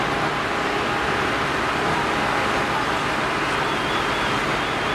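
Fire engine running steadily while pumping water to its hose lines, a loud, even engine noise with no letup.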